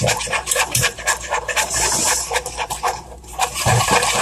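A utensil stirring a sauce mixture in a bowl, with quick clicks and scraping against the bowl. The scraping is hissier about two seconds in and again near the end.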